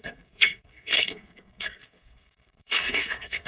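Cardboard product box being opened by hand: a sharp click and a short scrape as the tucked end flap is pulled free, then bubble wrap crinkling from about two and a half seconds in as the wrapped timer inside is handled.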